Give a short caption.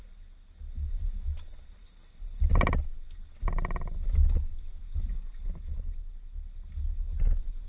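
Wind buffeting the microphone on an open boat: a gusting low rumble throughout.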